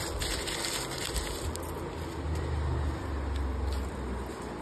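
Light crackling and rustling of crumpled paper against a bag's nylon lining, then a low rumble lasting about two seconds.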